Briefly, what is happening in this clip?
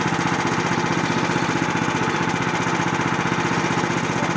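Frontier OS23 portable bandsaw mill's petrol engine running steadily while the band blade is pushed through an ironbark log.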